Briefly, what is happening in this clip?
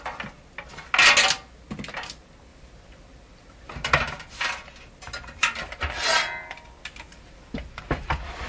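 Metal radio chassis of a Hallicrafters S-40A shortwave receiver being handled and shifted on a workbench: irregular metallic clunks, rattles and scrapes.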